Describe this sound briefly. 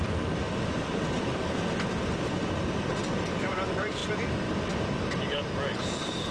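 Steady, loud noise on a Boeing 757-200ER flight deck during the landing rollout: engine and airflow noise mixed with the rumble of the wheels on the runway as the airliner slows down.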